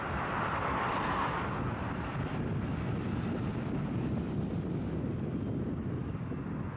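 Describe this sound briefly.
Diesel engine of a MAN fire engine running as the truck pulls out of its bay and drives off, a steady low rumble with a few brief swells of higher noise.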